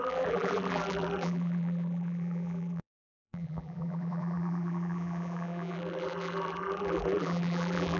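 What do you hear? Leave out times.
Rally car engine accelerating hard on tarmac as it approaches.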